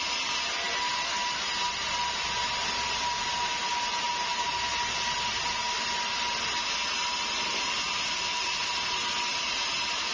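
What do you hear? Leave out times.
Sawmill band saw cutting a Meranti log: a steady rushing noise with a steady high tone running through it.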